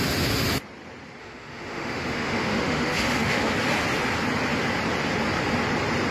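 Steady rush of a waterfall cascading into a rock-walled canyon pool. It drops away suddenly about half a second in, then swells back up to a steady rush.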